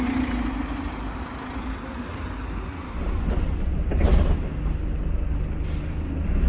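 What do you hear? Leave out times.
Dennis Dart single-deck bus's diesel engine heard from inside the saloon, its note rising and falling again and again as the bus accelerates and changes gear.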